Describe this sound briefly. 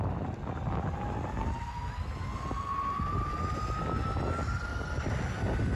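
Electric skateboard motor whining, its pitch rising slowly and steadily as the board speeds up, over wind rumbling on the microphone.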